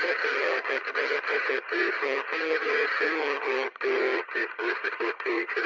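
A high-pitched voice talking quickly, thin and tinny like speech over a radio, with no bass.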